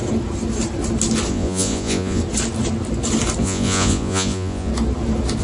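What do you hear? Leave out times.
Soft, irregular crinkling and ticking of packing material being handled and unwrapped by hand, over a faint steady hum.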